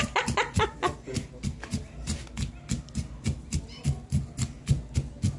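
Fried peanuts being pounded in a mortar with a pestle for peanut sambal: quick rhythmic strikes, about four a second, with a brief voice at the start.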